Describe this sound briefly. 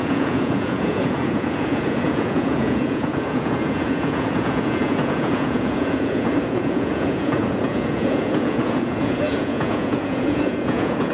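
Intermodal freight train of container well cars and trailer flat cars rolling past close by: a steady, loud rumble and rattle of wheels on rail with a light clickety-clack.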